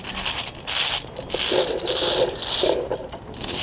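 Via ferrata lanyard carabiners scraping along the steel safety cable in irregular bursts as the climber walks across a plank-and-cable footbridge, with rustling of gear.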